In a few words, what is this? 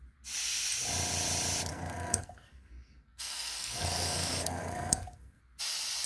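airbrush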